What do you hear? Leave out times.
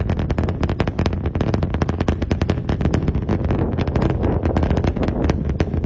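SpaceX rocket engines heard from the ground during ascent: a loud, continuous low rumble shot through with rapid, irregular crackling pops.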